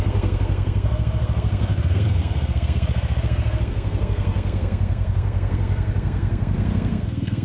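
Kawasaki Versys-X 300 motorcycle's parallel-twin engine running steadily under load as the bike climbs a steep rocky trail, a little quieter near the end.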